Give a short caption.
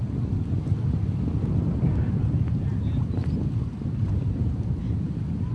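Distant low, steady rumble of the Space Shuttle's rocket motors climbing away, reaching the viewer after a long delay across miles of open ground.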